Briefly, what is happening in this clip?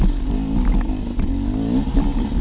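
Dirt bike engine revving up and down as it climbs over rock, with clatter and knocks from the bike bouncing over the rough surface.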